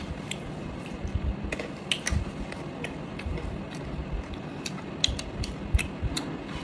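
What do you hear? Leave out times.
Chewing food with the mouth closed.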